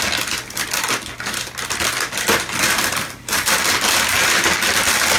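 Plastic wrapping crinkling and rustling as it is handled and pulled open, with scattered light clicks; the rustling grows denser about three and a half seconds in.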